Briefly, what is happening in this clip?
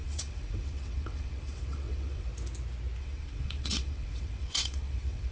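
A few sharp, small clicks and taps from hard plastic RC axle parts and small screws being handled and fitted by hand.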